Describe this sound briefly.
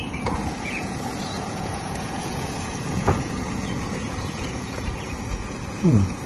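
Steady high outdoor hiss.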